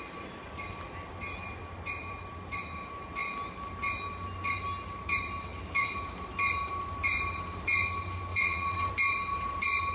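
Caltrain commuter train's bell ringing in even strikes, a little under two a second, growing louder as the train draws into the station, over the train's low rumble.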